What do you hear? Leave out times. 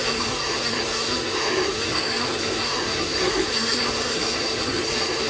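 Space Shuttle solid rocket booster burning in powered ascent, heard through its own booster-mounted camera: a loud, steady rushing noise that does not change, with a thin steady high whine over it.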